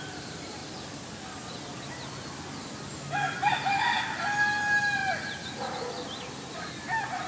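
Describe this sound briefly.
Roosters crowing.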